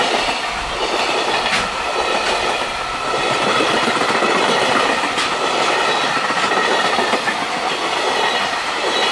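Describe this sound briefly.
JR Freight container train hauled by an EF210 electric locomotive passing close: loud clickety-clack of the wagons' wheels over the rail joints in an even rhythm, with a level-crossing warning bell ringing steadily.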